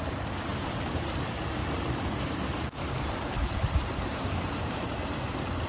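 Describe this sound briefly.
Creek water pouring over a low concrete spillway into a foaming pool: a steady rushing splash.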